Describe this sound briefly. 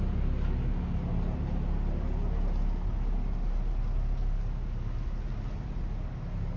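Outdoor street noise dominated by a steady low rumble, with no distinct event standing out.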